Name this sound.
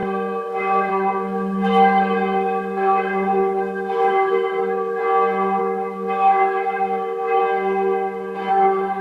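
church bell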